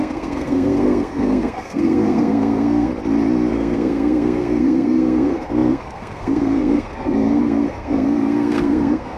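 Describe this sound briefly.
2022 GASGAS EC250 two-stroke dirt bike engine revving as the throttle is worked on and off, its pitch rising and falling with many short drops as the rider picks through tight singletrack.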